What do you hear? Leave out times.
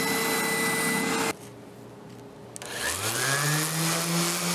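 Benchtop spindle sander running steadily while the corners of an oak hammer handle are sanded against its drum.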